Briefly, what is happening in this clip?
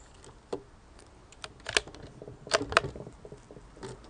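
Sharp metallic clicks and clacks.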